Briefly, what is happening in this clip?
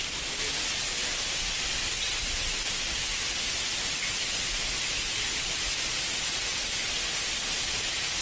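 Steady hiss of a tall, thin waterfall pouring down a cliff face, with a few faint high chirps now and then.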